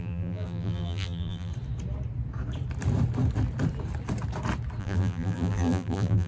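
Plastic packing straps on a large cardboard box being pulled and cut free: scattered small clicks and rustles of strap and cardboard, busier in the second half, with one sharper click about five and a half seconds in.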